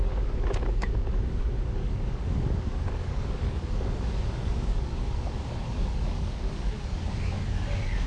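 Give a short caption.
Wind buffeting a GoPro microphone while riding a bicycle: a steady low rumble of rushing air.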